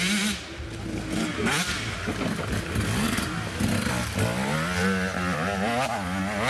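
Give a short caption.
Enduro motorcycles revving hard as they pass one after another on a dirt forest track, the engine pitch rising and falling repeatedly, with spectators' voices mixed in.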